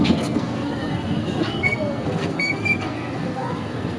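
Ride and street-traffic noise heard from inside a small three-wheeled taxi, a steady rumble with a few short high squeaks about two to three seconds in.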